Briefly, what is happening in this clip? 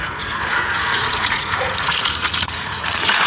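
Motorized Trackmaster Thomas toy engine running along plastic track with a continuous mechanical rattle.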